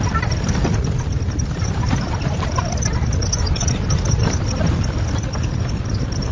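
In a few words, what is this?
jeep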